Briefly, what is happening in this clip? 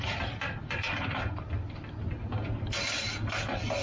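Stainless wire shrouds and their shackles clicking and rattling against the sailboat's aluminium mast as they are untangled and pulled out by hand. There are irregular light clinks throughout.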